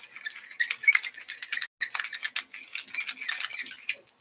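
Pepper mill grinding pepper: a quick run of dry, crackling clicks that breaks off briefly about two seconds in and stops shortly before the end.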